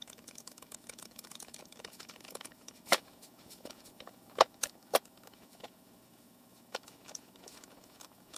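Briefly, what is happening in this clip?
Small wrench and carburettor throttle-linkage parts clicking and clinking, metal on metal, as the linkage is bolted up. The clicks are scattered and irregular.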